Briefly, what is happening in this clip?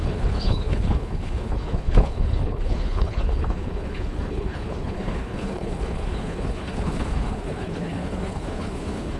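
Bicycle riding over wet paving: steady wind rumble on the bike-mounted microphone and tyre noise on the wet surface, with a few sharp knocks and rattles as the bike goes over bumps.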